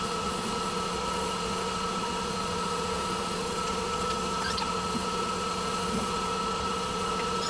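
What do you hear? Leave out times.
Electric hair clippers running with a steady buzzing hum while cutting short hair, with a few faint crackles as they pass through the hair.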